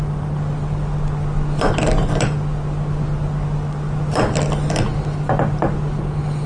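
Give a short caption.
A kitchen knife slicing an avocado half on a ceramic plate.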